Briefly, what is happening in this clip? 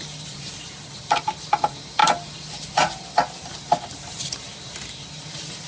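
Sharp clicks and light knocks of hand work with a screwdriver on a small metal idle air bypass valve as its screws are loosened and its housing turned.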